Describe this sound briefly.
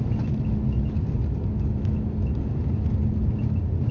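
Airbus A330's Rolls-Royce Trent 700 turbofans at takeoff power, heard inside the cabin.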